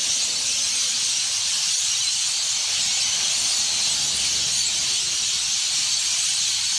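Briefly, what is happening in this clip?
A huge flock of rainbow lorikeets screeching and chattering together as they gather to roost, a dense shrill wall of calls with no gaps. Ear-splitting.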